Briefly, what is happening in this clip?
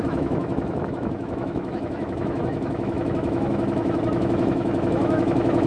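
A motor boat's engine running steadily with a constant hum, along with people's voices.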